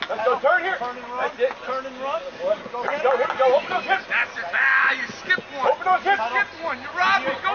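Men's voices talking and calling out over one another, with a louder shout about four and a half seconds in.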